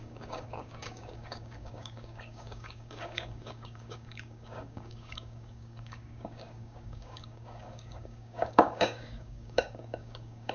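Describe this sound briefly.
Close-up chewing and biting sounds, with wet mouth smacks and clicks, from eating rice and butter chicken curry by hand.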